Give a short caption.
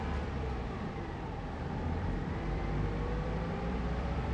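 Keio Bus city bus under way, heard from inside the cabin: the diesel engine runs steadily under road rumble.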